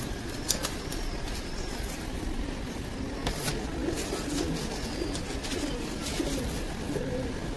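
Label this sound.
pigeon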